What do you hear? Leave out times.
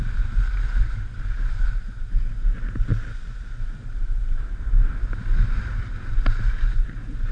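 Wind rushing over a skier's point-of-view camera microphone during a downhill run, a steady low rumble, with the scrape of skis over cut-up piste snow.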